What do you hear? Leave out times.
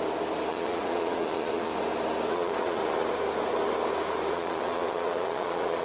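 Steady cabin noise of a single-engine propeller plane in cruise: engine and propeller drone with wind rush, heard inside the cabin.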